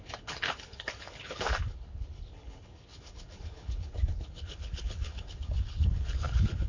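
Seasoning shaken out of a nearly empty spice shaker in quick rattling strokes, about four or five a second for roughly two seconds, then a low rumble.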